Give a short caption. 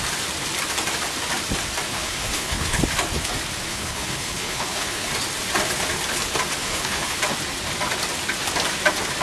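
Heavy rain pouring steadily with quarter-size hail from a supercell's hail core, scattered sharp clicks of hailstones striking.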